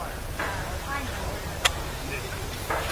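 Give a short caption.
A few light clicks and taps as muskets are handled and loaded, with faint voices in the background. No shot is fired.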